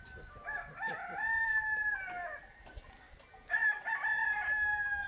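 A rooster crowing twice, each crow a long held call that drops in pitch at its end.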